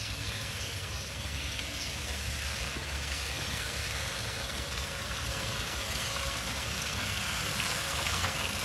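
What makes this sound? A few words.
water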